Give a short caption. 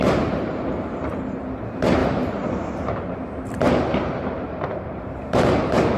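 Aerial firework shells bursting.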